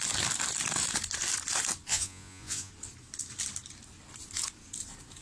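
A trading-card pack wrapper being torn open and crumpled: dense crinkling for about two seconds, then only light scattered rustles.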